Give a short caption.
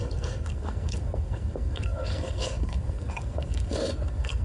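Close-miked eating of rice and smoked tuna curry by hand: wet chewing and lip smacking, with scattered sharp clicks and a few louder snaps as fingers work the rice and sauce against the metal plate.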